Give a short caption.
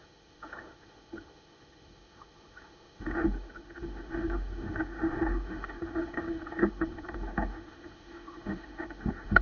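A small sailboat's hull knocking and splashing as it moves through choppy water, heard muffled.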